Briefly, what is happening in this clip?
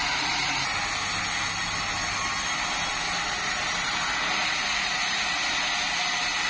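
Vertical band sawmill running steadily, a continuous mechanical drone with a steady high whine, as red meranti timber is fed through the blade.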